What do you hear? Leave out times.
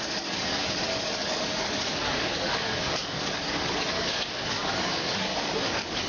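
An Indian Railways passenger train's coaches rolling past below, a steady, dense running noise of wheels on the rails, with the voices of people on the station mixed in.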